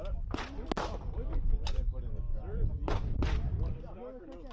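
Gunshots on an outdoor firing range: about six sharp cracks at uneven intervals, two of them close together about a second in. Voices talk underneath.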